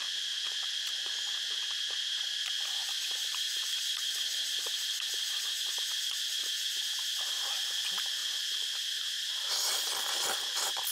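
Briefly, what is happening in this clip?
Steady high chirring of insects throughout.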